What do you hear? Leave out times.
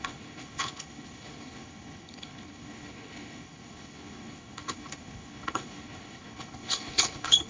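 Small clicks and light ticks of a small Phillips screwdriver turning screws into a laptop's battery, coming in irregular clusters with short gaps between them.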